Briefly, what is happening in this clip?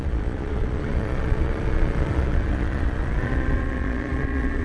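Electric motor and propeller of a TBS Caipirinha FPV flying wing, heard from the onboard camera: a steady buzzing whine at near-constant throttle, over a low rush of wind.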